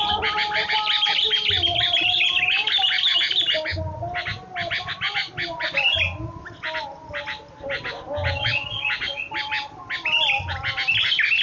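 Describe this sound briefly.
Sooty-headed bulbuls (kutilang) chattering.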